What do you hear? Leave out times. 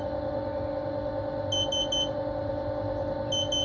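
Trotter Magwheel T1 one-wheel board's hub motor spinning its wheel free at top speed.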